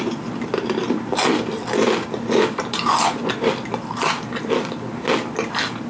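A person chewing Paqui Haunted Ghost Pepper tortilla chips with the mouth closed, close to the microphone: uneven crunches and lip smacks, about two a second.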